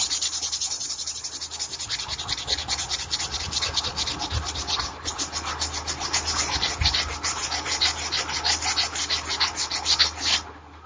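Silicon carbide sandpaper rubbed quickly back and forth over the side of a ceramic mug, a fast, even, scratchy sanding that is stripping off its glossy heat-transfer photo print. The rubbing stops suddenly near the end.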